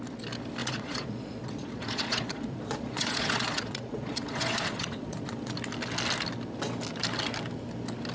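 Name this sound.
toy train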